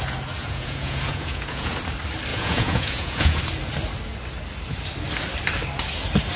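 A few dull strikes of a hand tool chopping at an old tree stump in the ground, over a steady high hiss.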